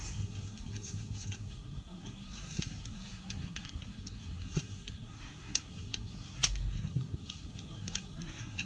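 Scattered small clicks and light knocks of hand work on a GFCI outlet's terminal screws and wires, over a steady low hum.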